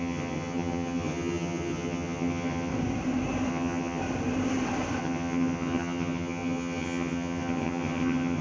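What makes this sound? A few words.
freight train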